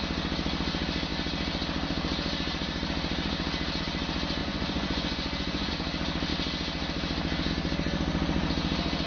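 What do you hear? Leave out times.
Stationary single-cylinder diesel engine running steadily, driving a table circular saw whose blade spins freely without cutting; the engine's rapid even firing is heard under a steady high-pitched sound from the spinning blade.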